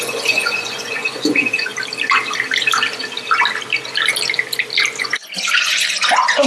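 Dirty water pouring from the water basin of an Ocean Blue water-filtration vacuum, splashing and spattering into a sink as the basin is emptied. It breaks off briefly a little over five seconds in, then goes on.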